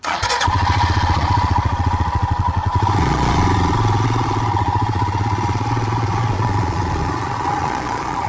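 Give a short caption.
Royal Enfield Himalayan's single-cylinder engine running as the bike is ridden.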